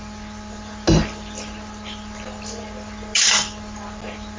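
Two sharp knocks, about half a second in and again about two and a half seconds later, the first dull and heavy, the second brighter and clinking, over a steady low hum.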